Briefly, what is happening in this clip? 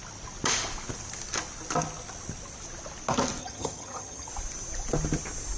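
Dry branches cracking and knocking as they are dragged and handled.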